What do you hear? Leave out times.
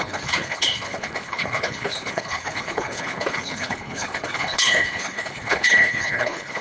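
A carriage team of a Haflinger and an Appaloosa walking: hooves clip-clopping in irregular sharp clicks with a short metallic ring, over a steady rattle of the carriage and harness.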